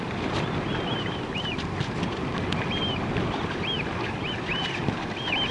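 A flock of Eurasian oystercatchers calling: short, high, arched notes, often two or three in quick succession, repeated throughout. Under them runs a steady noise of wind and choppy sea water.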